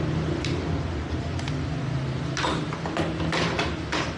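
Steady low room hum with sharp, light clicks and knocks: one or two early, then a quick irregular run of about eight from a little past halfway.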